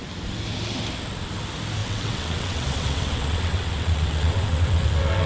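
Approaching Amtrak P42DC diesel locomotive, a low rumble growing steadily louder as it nears. Its multi-tone horn starts to sound near the end.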